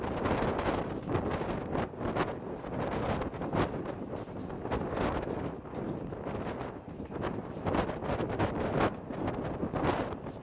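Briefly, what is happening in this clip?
Wind buffeting the microphone over the running of LNER A4 three-cylinder steam locomotive 60009 'Union of South Africa' at speed; the loudness rises and falls unevenly throughout.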